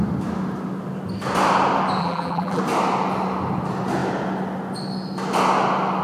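Squash rally: the ball cracks off rackets, walls and floor several times, a second or two apart, each hit echoing around the court. Short high squeaks of shoes on the wooden floor come twice.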